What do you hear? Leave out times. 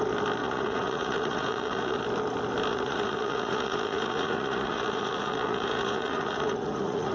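Drill press motor running steadily while a tiny drill bit bores into small plastic posts. A higher, grainier sound comes and goes in several stretches as the bit cuts.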